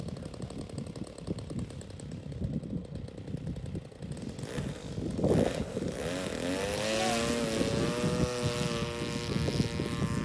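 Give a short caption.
RC Super Cub model airplane's motor and propeller throttling up for takeoff.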